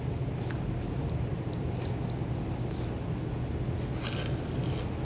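Flexible fillet knife cutting and scraping along a raw salmon fillet on a plastic cutting board while rib bones are trimmed away, heard as faint scattered clicks and short scrapes. A steady low hum lies underneath.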